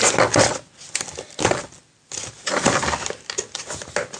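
A small toy box being opened by hand: crinkling and rustling of the packaging in short irregular bursts, with a brief pause about two seconds in.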